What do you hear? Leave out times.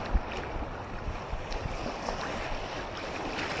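Sea surf washing with wind blowing across the microphone.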